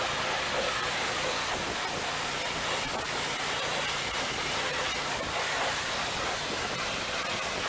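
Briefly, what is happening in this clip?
A steady spraying hiss from a nozzle used in cleaning a truck's engine bay.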